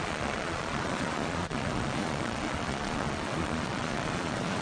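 Fast, cold mountain stream rushing over boulders in a strong current: a steady, loud rush of white water, broken by one momentary dropout a little under two seconds in.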